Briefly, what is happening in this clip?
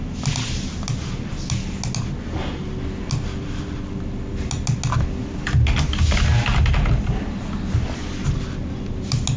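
Typing on a computer keyboard: irregular key clicks.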